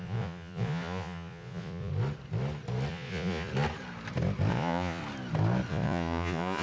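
Trials motorcycle climbing a rocky section, its engine blipped again and again: short rising revs, one after another, growing louder as the bike comes closer.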